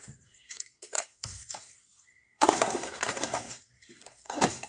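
Handling noise from a plastic RC toy car being picked up and turned over: scattered light clicks and knocks, with about a second of rustling scrape a little past halfway and another brief one near the end.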